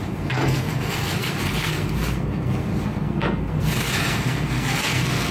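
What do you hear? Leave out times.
Unpacking a leather jacket on a desk.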